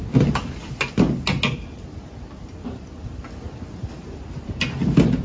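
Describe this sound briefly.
Metal ladle striking and scraping a carbon-steel wok as egg and tomatoes are stir-fried over a gas burner, with the burner's low rumble underneath.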